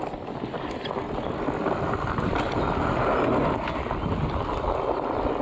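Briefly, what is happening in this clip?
Bike rolling fast along a dirt singletrack: tyre noise and wind rushing over the camera microphone, with short rattles and clicks from the bike over bumps.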